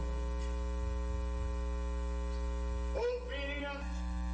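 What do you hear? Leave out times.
Loud, steady electrical mains hum with its buzzing overtones on the audio feed.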